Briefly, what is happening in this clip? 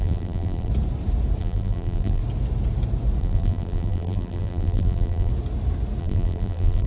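Low, steady rumble of tyres and engine heard from inside a car cabin, driving on a wet road in rain with the wipers running.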